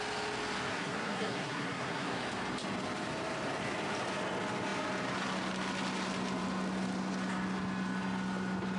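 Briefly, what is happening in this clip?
John Deere tractor engine running with a rear-mounted Maschio flail mower cutting long grass and ragwort.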